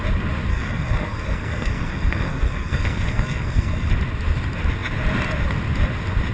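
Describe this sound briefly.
Wind buffeting the microphone of a chest-mounted GoPro HD2 as a bicycle is ridden fast along a paved cycle path: a steady low rumble that gusts unevenly, with the bike's rolling noise underneath.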